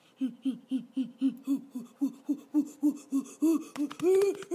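A boy's voice making a rapid, even run of short vocal pulses, about four a second, each dropping in pitch, like a staccato laugh or chant. After about four seconds the pulses turn louder, higher and longer.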